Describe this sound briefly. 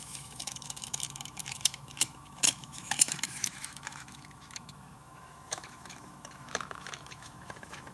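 Plastic parts of a Matchbox Fire Station Cliff Hanger toy playset and a small diecast vehicle being handled and operated: scattered clicks and clatters.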